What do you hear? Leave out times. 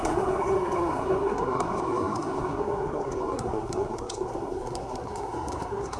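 A large open fire burning: a steady rushing noise with scattered sharp crackles, over a faint steady held tone.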